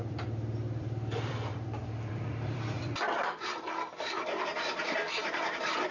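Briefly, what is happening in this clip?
Hand tools shaping a curved wooden blank held in a vise: a spokeshave shaving it in quick repeated strokes.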